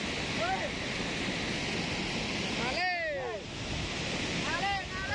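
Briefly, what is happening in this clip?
Cold lahar (volcanic mudflow from Semeru) rushing down the river channel, a loud steady noise of turbulent muddy water.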